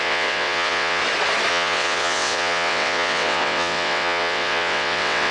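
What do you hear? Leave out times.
A Norfolk Southern freight train passing close by, loud and steady.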